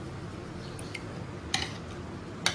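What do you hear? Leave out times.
A metal spoon stirring fresh cream in a glass bowl, with a few sharp clicks of spoon against glass.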